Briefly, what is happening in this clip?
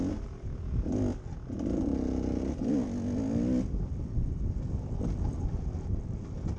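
Dirt bike engine revving up and falling back again and again as the throttle is worked along a rough woodland trail. Wind rushes on the helmet-mounted microphone, with frequent knocks and clatter from the bike over bumps.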